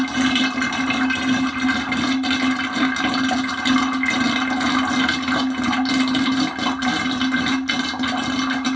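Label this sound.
running water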